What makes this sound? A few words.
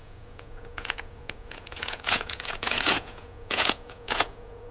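plastic bag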